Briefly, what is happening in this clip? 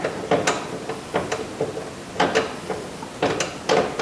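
Plastic inside door handle and its metal lock and latch rods clicking and rattling as the handle is worked in its opening in the door.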